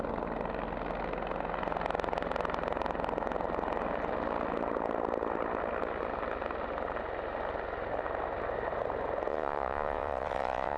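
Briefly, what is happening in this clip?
A four-bladed firefighting helicopter's rotor and turbine noise, loud and continuous.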